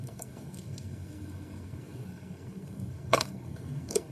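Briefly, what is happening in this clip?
Scattered clicks, taps and crinkles of small plastic seasoning containers being picked up, opened and handled, in short clusters with gaps between. A steady low rumble runs underneath.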